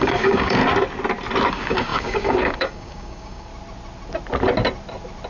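Hand handling a plastic toy recycling truck inside its cardboard window box: irregular clicks, knocks and rustles of plastic and card for about three seconds, then a shorter burst of them about four and a half seconds in.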